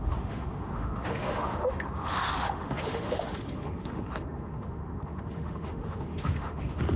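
Scuffs, rustles and light knocks of a barefoot person kneeling and shifting on wooden dock boards close to the microphone, over a low steady rumble, with louder rustling about one and a half to two and a half seconds in and again near the end.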